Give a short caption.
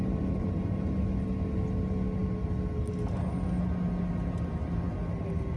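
Jet airliner cabin noise during taxi.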